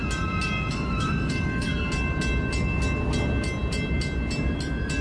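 Freight train cars rolling past close by with a low rumble. Over it runs an even, fast clatter of about five sharp strokes a second, with steady high ringing tones.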